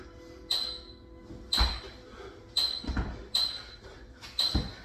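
Hard, rapid breaths of a man doing burpees, about one a second, with dull thuds as his hands and feet land on a rubber floor mat.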